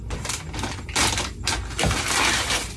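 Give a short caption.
T-shirts and their plastic packaging being handled: plastic crinkling and fabric rustling.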